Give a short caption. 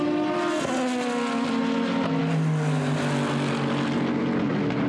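Several race car engines running at once around the circuit, their pitches climbing and dropping as the cars accelerate, shift gears and go past.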